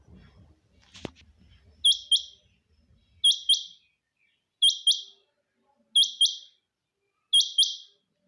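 Caged quail calling: five calls, each two sharp high notes in quick succession, repeated about every second and a half. A single light knock sounds just before the calls begin.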